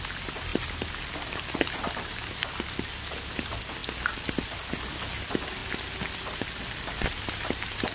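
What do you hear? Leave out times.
Steady rain falling, with many individual drops ticking out of the even hiss, over a low steady rumble.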